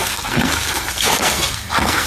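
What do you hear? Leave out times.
Hands plucking feathers from a wet poultry carcass in a metal bowl of water.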